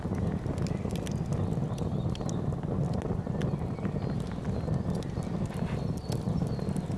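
Open wood fire crackling, with scattered sharp pops over a steady low rumble; one pop about two and a half seconds in is louder than the rest.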